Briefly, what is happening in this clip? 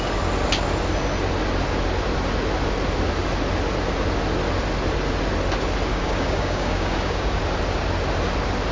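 Wood lathe running while wood is worked on it, a dense rasping noise with a high whine.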